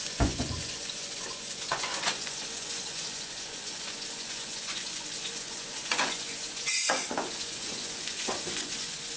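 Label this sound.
frying food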